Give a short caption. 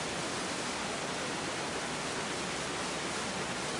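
Waterfall pouring down into its pool: a steady, unbroken rush of falling water.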